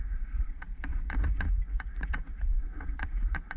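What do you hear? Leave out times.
Mountain bike riding fast down a rooty dirt trail: a constant low rumble of tyres and wind on the helmet camera's microphone, with frequent rattling clicks from the chain and frame over bumps.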